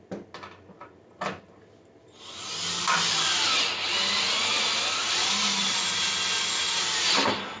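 Cordless drill with a 10 mm socket running for about five seconds, spinning a bolt back into a lawn mower's engine top cover. A few light clicks and taps come before it starts and just after it stops.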